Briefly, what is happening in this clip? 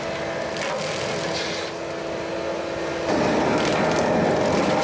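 Bobcat T770 skid steer's diesel engine running hard to drive a high-flow hydraulic direct-drive brush mower, its blades cutting and mulching aspen saplings, with a steady whine over the engine noise.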